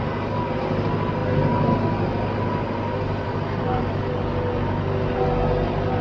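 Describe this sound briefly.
Valtra C120 tractor's diesel engine running steadily as it pulls a slurry tanker across a field, heard from behind the cab.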